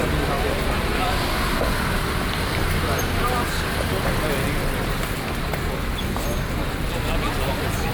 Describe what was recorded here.
Walking out of the station, Binaural recordings, Sony PCM D100 + Soundman OKM II